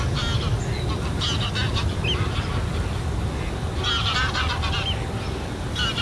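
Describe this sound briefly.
Greylag geese honking in flight, the calls coming in several bouts, over a steady low rumble.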